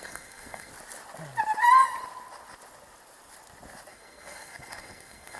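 Mountain bike riding over a dirt forest trail, with steady rattle and wind noise. About one and a half seconds in comes one short, loud, high-pitched squeal.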